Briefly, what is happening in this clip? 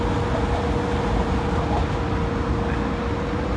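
Trenord regional push-pull train departing, its E.464 electric locomotive pushing from the far end.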